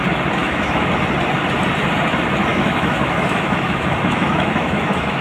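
Combine harvester running steadily, its engine and threshing machinery a dense, even drone while its unloading auger empties harvested paddy into a tractor trolley.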